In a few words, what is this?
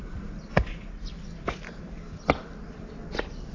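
footsteps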